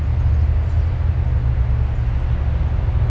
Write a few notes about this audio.
A picnic table in Pendergrast Park. The soundscape here is a mix of heavy traffic sounds and bird calls. Other sounds can be heard throughout, such as the wind rustling dead leaves on a tree behind the recorder to the right. The traffic here is more prominent than it is in the woods. [Tascam Dr-100 Mkiii & Primo EM-272 omni mics]